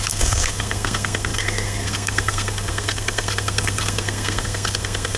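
Glass nail-polish bottle handled close to the microphone: a few sharp clicks and a soft knock about half a second in, then a run of faint, even ticks for several seconds, over a low steady hum.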